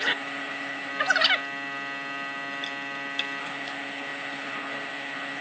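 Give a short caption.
Wooden boards being handled and fitted together on a concrete floor: two brief scrapes of wood sliding on wood early on.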